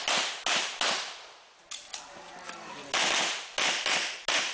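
Semi-automatic pistol firing rapid shots in two strings: four quick shots, a pause of about two seconds, then about six more in quick succession.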